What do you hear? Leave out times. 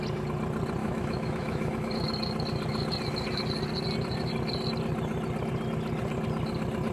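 Boat outboard motor running steadily at low speed while the inflatable boat moves along, heard from on board.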